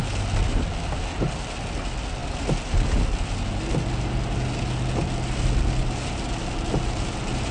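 Cabin noise of a Lexus LX 470 at highway speed on a wet road: a steady low hum from its V8 under a hiss of tyres and spray. A few faint knocks come through.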